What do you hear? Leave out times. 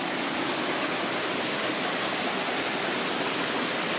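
Steady rush of a mountain creek's water pouring over rocks in small cascades into natural pools.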